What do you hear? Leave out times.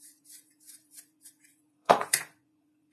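Hard plastic and metal parts of a gas blowback airsoft magazine clicking and knocking as they are handled with a metal pick, during an o-ring replacement.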